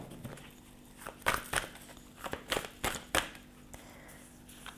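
A deck of tarot cards being shuffled by hand: cards sliding against each other with a handful of short, sharp snaps scattered through.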